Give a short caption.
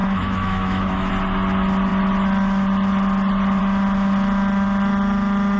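Onboard sound of a 1977 Lola T440 Formula Ford's 1600 cc Ford Kent four-cylinder engine running near full revs.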